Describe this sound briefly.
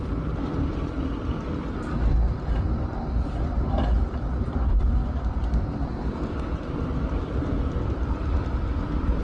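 Fish moqueca simmering in a clay pot on a gas burner: a steady, low bubbling hiss, with a few faint taps as onion, tomato and pepper slices are laid in.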